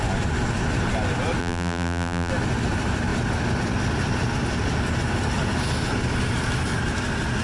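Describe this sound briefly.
A motor engine idling steadily, a low even hum.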